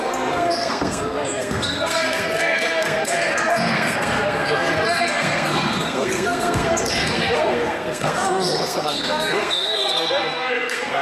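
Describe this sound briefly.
Basketball dribbled on a hardwood gym floor in live play, with many sharp bounces, amid players' and spectators' voices that echo through the gymnasium.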